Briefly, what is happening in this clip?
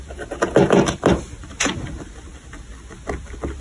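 Felting needle stabbing again and again through wool and felt into a foam felting pad.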